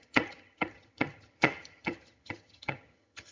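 A run of about eight sharp knocks, evenly spaced at roughly two to three a second.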